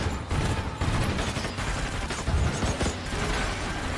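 A long volley of rapid gunfire from several guns firing together. It starts about a third of half a second in and dies away near the end.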